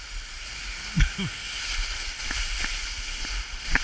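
GT Snowracer ski-sled sliding down a snowy slope: a steady hiss of its skis scraping over the snow. A few knocks and thumps come as it rides over bumps, the loudest about a second in and another near the end.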